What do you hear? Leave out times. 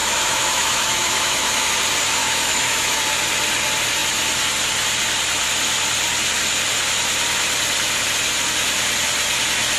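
Band sawmill running, its blade cutting lengthwise through a teak log: a steady, even saw noise with a high whine over a low motor hum.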